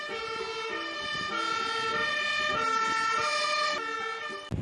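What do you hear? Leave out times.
Magirus aerial-ladder fire engine sounding its two-tone siren, switching steadily back and forth between two pitches.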